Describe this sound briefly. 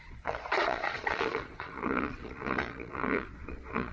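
A bite into a compressed white powder brick.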